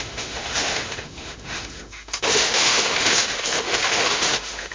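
Butcher paper rustling and crinkling as it is peeled off smoked pork butts, louder and busier from about halfway through.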